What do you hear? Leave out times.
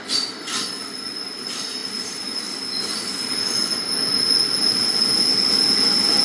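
NJ Transit MultiLevel double-decker passenger train rolling past, growing steadily louder.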